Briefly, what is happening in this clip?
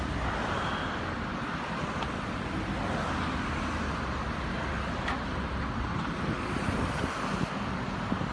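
Steady low rumble of heavy truck diesel engines running, mixed with road traffic noise.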